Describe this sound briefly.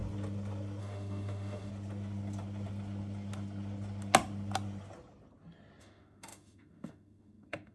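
Dishwasher motor humming steadily with several sharp clicks on top.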